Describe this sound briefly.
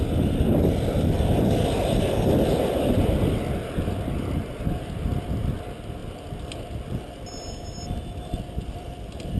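Wind rushing over an action camera's microphone on a fixed-gear bicycle ridden at race speed, a deep rumble with fast, uneven buffeting.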